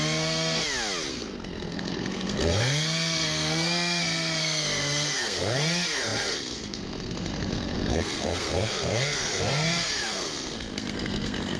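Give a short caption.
Stihl MS 250 two-stroke chainsaw cutting through a coconut palm trunk.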